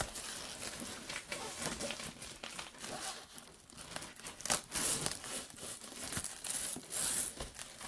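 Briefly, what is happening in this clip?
Crinkling and rustling of the fabric panels of a collapsible LED light box as they are folded shut by hand, with irregular short rips of Velcro being pulled apart and pressed together.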